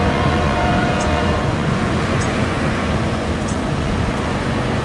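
Low rumble of a freight train pulling away from a grade crossing, mixed with idling road traffic. A few steady tones fade out in the first couple of seconds, and a faint high tick comes about every second and a quarter.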